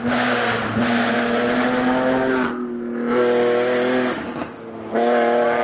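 Rally car engine running hard at high revs. The note breaks off briefly twice, about three seconds in and again between four and five seconds, then comes back loud at full throttle.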